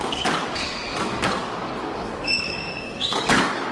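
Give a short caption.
A squash rally on a hardwood court.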